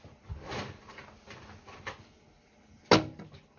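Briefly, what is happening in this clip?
Small plastic toy pieces (Littlest Pet Shop accessories) being handled and set down close to the microphone.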